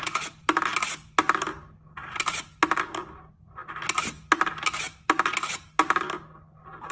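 Perpetual-motion rolling-ball desk toy running: a steel ball whirring around the dish and clacking down through the wire rails, over and over in quick, regular cycles of a little more than one a second.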